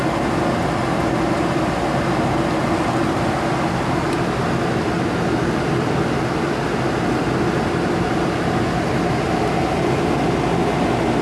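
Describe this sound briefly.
Steady drone inside a jet airliner cabin in flight: turbofan engine and rushing airflow noise heard from a window seat.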